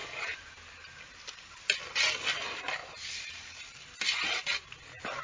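Wooden spatula stirring a thick chicken curry in an aluminium pot, scraping against the metal in a few separate strokes. There is a sharp knock on the pot about one and a half seconds in.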